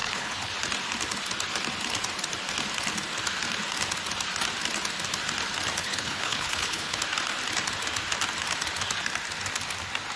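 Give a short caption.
HO scale model trains rolling past close by: an E5 Shinkansen model and an EF66 locomotive with Koki 104 container wagons. Their metal wheels make a rapid, dense clicking and rattling over the Kato Unitrack rail joints.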